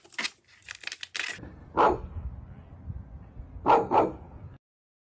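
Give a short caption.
Shar-pei dog barking: a single bark.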